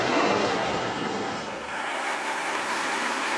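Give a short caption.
Sea water foaming and washing.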